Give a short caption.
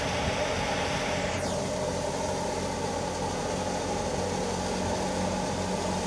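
Wheat thresher running steadily as straw is fed into it, a constant mechanical drone.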